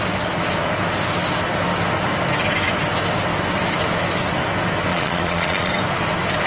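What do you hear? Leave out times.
A stiff-bristled brush scrubbing the solder side of a circuit board: bursts of quick scratchy strokes, several times, over a steady low hum.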